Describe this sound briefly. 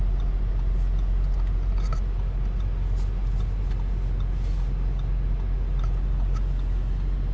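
Steady low rumble of engine and road noise inside the cabin of an Audi Q7 SUV while it is driven.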